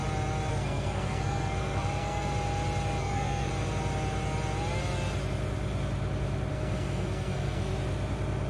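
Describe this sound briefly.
Bucket truck's engine running steadily.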